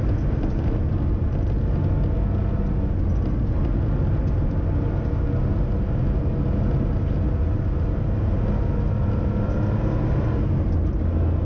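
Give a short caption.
Porsche 911's flat-six engine running under load as the car is driven around an ice track, its note rising and falling again and again with throttle and gear changes.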